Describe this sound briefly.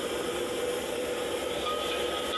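Vegetables sizzling in hot oil and being stirred and scraped with a metal ladle in a steel wok, over the steady rumble of a gas burner.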